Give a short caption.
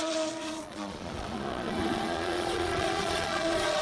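Race car engines passing at speed, each note dropping in pitch as the car goes by.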